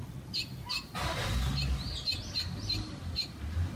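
Barn swallow chirping: a string of short, high chirps, most of them in the second half, with a brief rush of noise a little over a second in.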